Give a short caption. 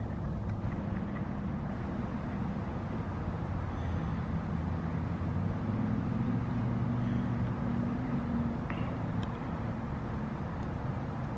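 Steady low rumble of road traffic with the hum of passing engines.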